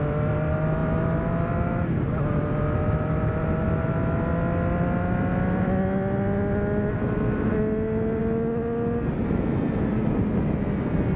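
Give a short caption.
Motorcycle engine under way.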